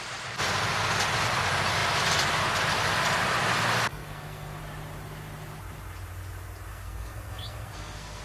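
Engine-driven machinery running steadily, heard in shots cut together. Loud rushing noise lies over the engine hum from about a half to four seconds in, then a lower, steadier engine hum continues.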